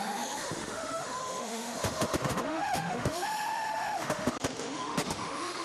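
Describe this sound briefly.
Drift car's engine revving up and down as the car slides sideways, with tyres screeching. Sharp cracks come here and there.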